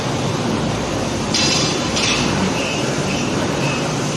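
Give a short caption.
Steady forge-shop machine noise as a pre-forging press works hot shackle blanks.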